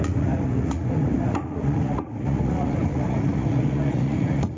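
Butcher's meat cleaver chopping meat on a wooden log block: a series of sharp chops, roughly one every half second to second, with a longer gap in the middle. A steady background din runs underneath.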